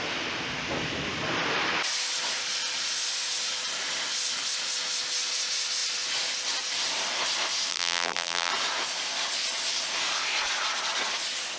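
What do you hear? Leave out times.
Adam's Polishes Air Cannon car dryer blowing air through its nozzle onto a wet tire sidewall, drying it touch-free.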